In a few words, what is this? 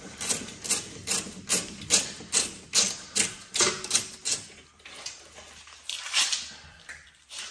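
ratchet wrench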